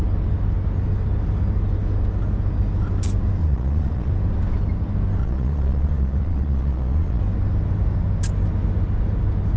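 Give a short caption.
Scania V8 530S truck's V8 diesel engine running steadily under way, a constant low drone with road noise, heard from the cab.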